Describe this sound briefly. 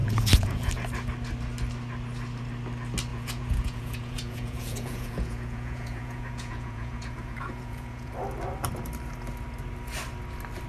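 Dogs playing on a wooden floor: a dog panting close by.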